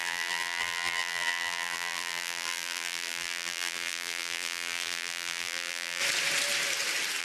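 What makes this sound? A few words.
applause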